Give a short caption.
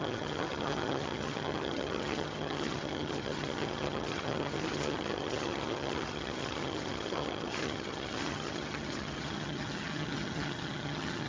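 Wind and water noise over a motorboat engine running steadily.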